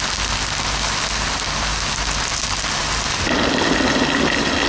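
Sliced mushrooms sizzling in a frying pan, a steady crackle. About three and a half seconds in it cuts to broth being ladled and poured through a fine-mesh strainer into a pot.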